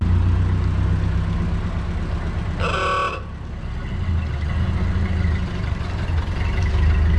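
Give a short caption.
1929 Ford Model A four-cylinder engine running steadily.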